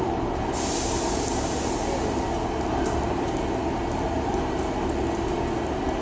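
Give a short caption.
Class 150 diesel multiple unit idling at the platform with a steady engine hum, and two loud hisses of compressed air from its brakes.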